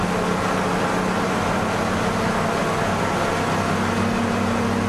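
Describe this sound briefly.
Seagrave fire engine's Detroit Diesel 6-71 two-stroke inline-six diesel pulling along the road, heard from inside the cab. The engine pitch climbs slowly.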